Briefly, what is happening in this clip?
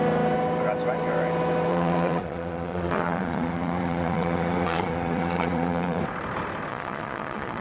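Diesel engines of farm machinery running, heard in a string of short clips that cut from one to the next.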